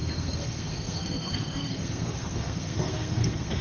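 SNCF 140 C 38 steam locomotive, a 2-8-0, rolling slowly at low speed: a steady low rumble with a faint high hiss over it, under crowd chatter.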